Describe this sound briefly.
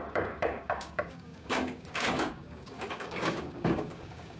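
Knuckles knocking on a door.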